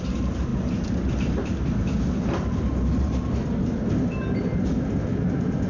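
Tatra T3 tram running along the rails, heard from inside the car: a steady low rumble of wheels and running gear with scattered clicks and rattles.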